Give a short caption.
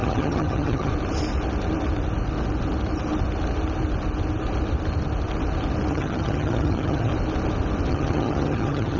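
Gravel road bike riding downhill: steady wind rush on the camera microphone over tyre and road rumble, with a steady low hum.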